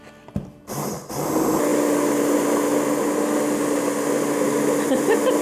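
Hand (immersion) blender switched on about half a second in, its motor running steadily as the blade purees cooked tomatoes in a pot. There are a few brief louder sounds near the end.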